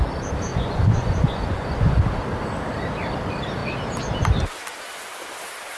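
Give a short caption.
Wind gusting against the microphone, with small birds chirping faintly.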